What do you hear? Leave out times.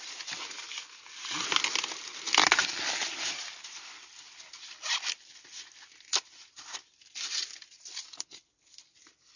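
Dry maize husks and leaves being torn and rustled by hand as ears of corn are husked.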